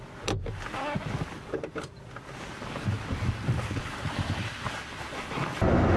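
Rustling and shuffling of clothing and bags as someone moves about inside a car, with a sharp click about half a second in and a few lighter clicks around two seconds in. Near the end the sound cuts abruptly to a louder steady hum.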